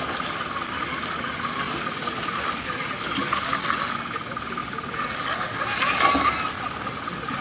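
Electric motors and gearboxes of scale RC crawler trucks whining steadily as they crawl over rough dirt. The whine gets louder a little past the middle as a truck comes close.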